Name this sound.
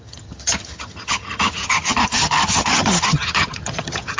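dog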